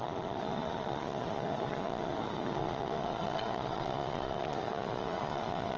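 A fleet of motorized bumper boats running together on a pool: a steady, even motor drone with a faint hum in it.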